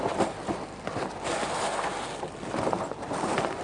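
Thickened sugar syrup simmering in a frying pan: faint, irregular soft ticks and crackle.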